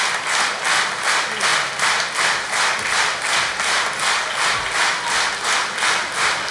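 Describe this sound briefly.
Large concert audience applauding.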